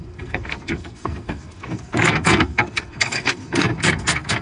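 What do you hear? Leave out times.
Ratchet chain binder being cranked to tighten a tie-down chain, its pawl clicking in rapid runs of strokes broken by short pauses.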